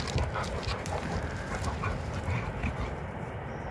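Two dogs, a Bernese mountain dog and a flat-coated retriever, play-wrestling on stony ground. Dog scuffling with a cluster of sharp knocks and clicks in the first second, then quieter scuffling.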